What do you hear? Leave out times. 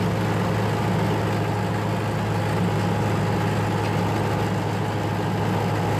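Fortschritt ZT 303 tractor's four-cylinder diesel engine running at a steady, unchanging speed while the tractor drives along, heard loud from inside the cab.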